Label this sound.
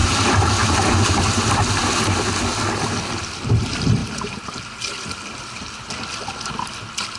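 weir water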